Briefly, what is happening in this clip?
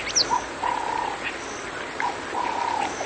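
Steady marsh wildlife ambience, an even hiss-like chorus.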